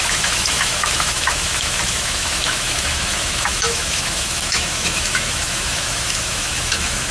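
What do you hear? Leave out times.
Battered crown daisy deep-frying in a pan of oil: a steady sizzle with scattered crackles that slowly quietens, broken by a few sharp clicks.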